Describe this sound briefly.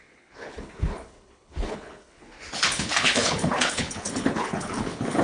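English springer spaniel doing zoomies, tearing around the room and leaping on and off the couch, with paws thudding and scrabbling on cushions and wooden floor and the dog's own excited noises. It starts in short spells with brief lulls.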